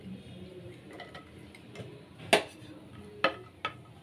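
Cashews being stirred with a wooden spoon in ghee in a nonstick frying pan, with three sharp kitchenware knocks against the pan and plate. The knocks come about two and a half, three and a half and four seconds in, and the first is the loudest.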